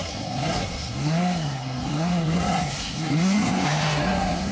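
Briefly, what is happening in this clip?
Off-road racing buggy's engine under full throttle on a steep dirt climb.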